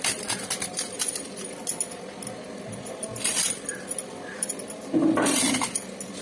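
Bangles jingling on the wrists in light, separate clinks as a raw banana is peeled with a knife, with a louder brief scraping rustle a little past halfway.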